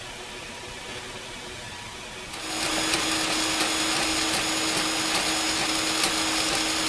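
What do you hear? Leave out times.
Creality FDM 3D printer running.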